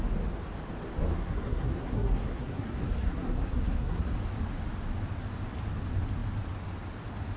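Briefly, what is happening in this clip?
Steady rain with thunder rumbling.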